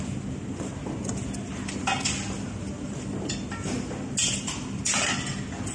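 Irregular sharp metallic clinks and taps, about six in all, the loudest about four and four and a half seconds in: screws and a drill/driver bit knocking against the steel frame of a 360 photo booth base while its bearing is being removed.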